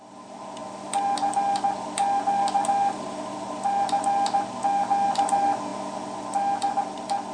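Morse code (CW) sent by hand on a key: a steady medium-high beep keyed into dots and dashes in groups with short gaps between them, and a sharp click from the key at each press. A steady low hum and hiss sit underneath.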